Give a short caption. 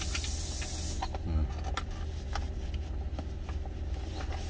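Plastic lunch container and lid being handled and packed into a cloth drawstring bag: light clicks and handling rustles over the low hum of the truck's idling engine.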